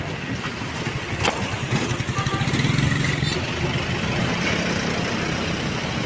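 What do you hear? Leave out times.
Street traffic: motor vehicles running past.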